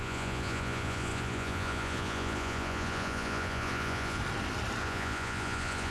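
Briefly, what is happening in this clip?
Wind rumbling on the microphone over a steady distant mechanical drone.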